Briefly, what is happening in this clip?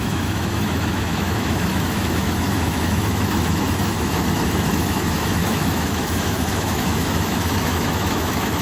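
Sant combine harvester running under load while cutting and threshing wheat: a steady heavy engine drone with dense mechanical noise from the header and threshing works.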